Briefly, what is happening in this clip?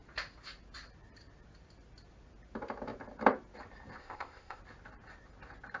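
A hand screwdriver turning the short screws of a Tacx Flux smart trainer's plastic housing cover.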